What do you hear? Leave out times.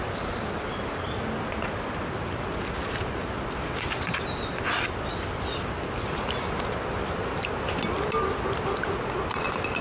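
Metal ladle and spoons clinking against metal serving bowls and platters: scattered single clinks.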